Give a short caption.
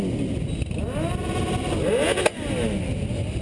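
A crowd of motorcycle engines idling together with a steady low rumble.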